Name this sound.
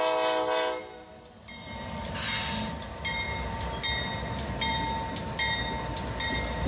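train horn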